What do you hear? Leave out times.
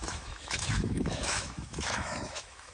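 Footsteps through wet, churned-up mud.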